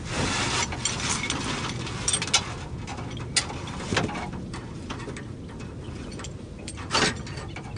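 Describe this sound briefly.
Irregular metallic clinks, rattles and scrapes from a winch cable and its ratchet-strap hardware being unwrapped and handled, with short bursts of clatter scattered throughout.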